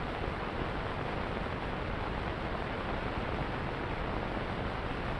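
Steady hiss of an old film soundtrack, with nothing else over it.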